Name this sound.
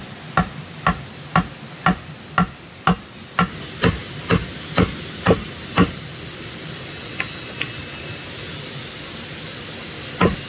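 knocking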